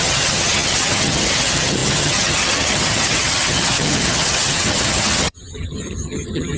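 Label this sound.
waterfall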